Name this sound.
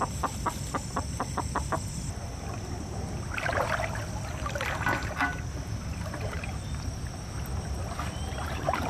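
chicken, water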